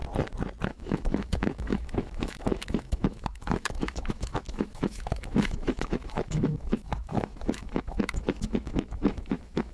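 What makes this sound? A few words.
clay chewing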